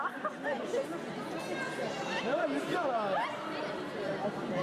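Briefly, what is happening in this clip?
Indistinct chatter and calls of spectators echoing in a large sports hall, opening with a loud shout.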